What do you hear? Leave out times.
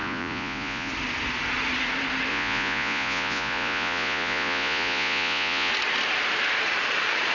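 Miniature steam locomotive running past with a steady, loud hiss of steam.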